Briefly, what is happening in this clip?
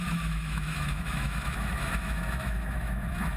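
Caterham R300 Superlight's Ford Duratec four-cylinder heard onboard under racing load, its note climbing in long rising sweeps and dropping back several times as the car accelerates and slows. The hiss of wind and rain spray runs underneath.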